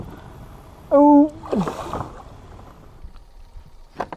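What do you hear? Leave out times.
A hooked largemouth bass splashing at the surface beside a small plastic boat as it is landed by hand.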